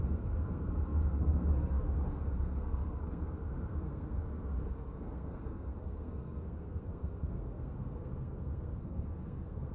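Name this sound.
tram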